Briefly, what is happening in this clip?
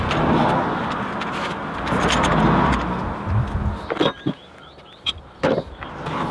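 Tools and plastic and metal parts clicking, knocking and clinking on a workbench as a petrol brushcutter and a petrol chainsaw are taken apart: a screwdriver working, covers lifted off, nuts and parts set down. The knocks come irregularly.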